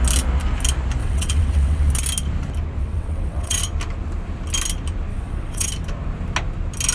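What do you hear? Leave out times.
Hand ratchet wrench clicking in short bursts while bolts on a truck transmission housing are turned, about eight bursts at uneven intervals. A low steady rumble runs underneath.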